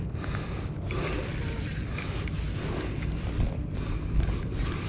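Daiwa BG spinning reel working against a freshly hooked bluefish, its drag set loose and slipping as the fish takes line, a steady mechanical whirr with fine clicking, over low wind rumble on the microphone.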